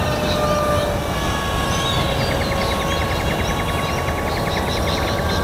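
Thin, faint whine of a distant electric-powered foam FPV model plane flying a pass overhead. Scattered bird chirps are heard, and a fine rapid ticking runs through the middle.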